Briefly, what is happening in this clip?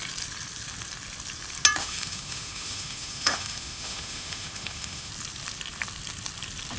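Potatoes frying in a small pan over embers.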